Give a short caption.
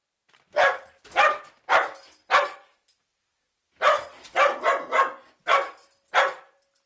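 Small white fluffy dog barking at the front door at the mail carrier: territorial alarm barking. Sharp barks come in rapid volleys of three to eight.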